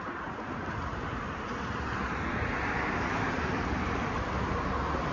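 Street traffic noise from cars driving past on the road, tyre and engine sound swelling about two seconds in and staying up.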